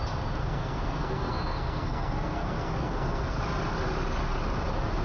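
Street ambience: steady road-traffic noise with a heavy low rumble throughout.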